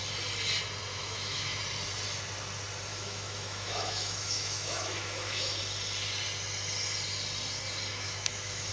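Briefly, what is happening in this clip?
Hot air rework station handpiece blowing a steady stream of hot air, a constant airy hiss over a low hum. It is heating a phone's touchscreen glass to soften the adhesive so the screen can be lifted off.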